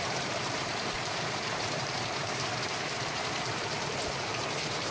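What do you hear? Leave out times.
Heavy rain pouring down steadily, spattering on the ground and puddles, with water streaming off the roof edge.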